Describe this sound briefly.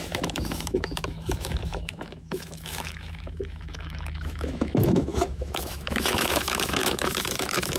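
Water poured from a plastic jug into a foil-and-plastic drink-mix pouch.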